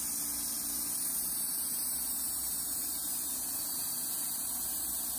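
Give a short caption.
Wood-Mizer LT35 hydraulic portable sawmill running and sawing a log: a steady, loud engine drone with the band blade cutting through the wood.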